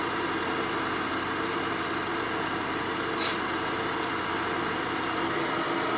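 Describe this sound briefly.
Diesel engine of a tracked pile-driving rig idling steadily.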